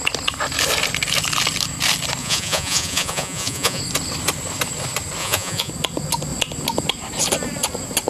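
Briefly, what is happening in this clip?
Close-up eating sounds.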